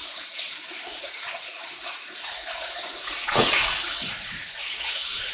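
Tri-tip roast searing in vegetable oil in a nonstick frying pan, a steady sizzle as it is browned to form a crust, with a single pop about three and a half seconds in.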